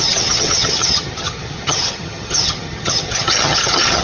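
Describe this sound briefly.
RS2500 V2 high-torque 1/5-scale steering servo whining as it rapidly sweeps the front wheels from side to side, in repeated bursts broken by brief pauses.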